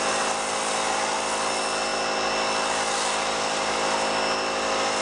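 Sun Joe electric pressure washer running steadily with its motor whine, while the foam cannon on the MTM Hydro SGS28 spray gun hisses as it sprays foam over a car.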